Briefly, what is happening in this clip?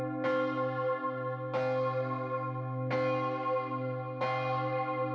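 The historic great bell (campanone) of the Palazzo dei Vicari, rung by hand with a rope and heard close up from inside the belfry.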